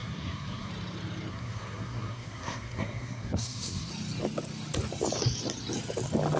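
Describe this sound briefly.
A motor vehicle's engine running with a steady low hum, under irregular knocks and scuffs from footsteps and a handheld phone being moved about.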